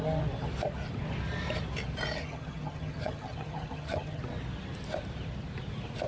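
Steel cleaver chopping an onion on a wooden chopping board: five sharp knocks at uneven intervals of about a second.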